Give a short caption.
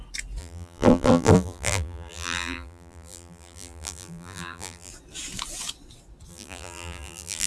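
Trading-card foil packs being torn open.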